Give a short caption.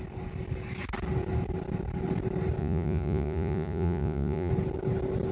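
A car driving, heard from inside the cabin.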